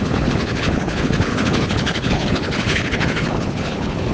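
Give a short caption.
Steady rush of wheel and wind noise from a passenger coach of a steam-hauled train running at speed, with a clickety-clack from the wheels on the track, heard at an open carriage window.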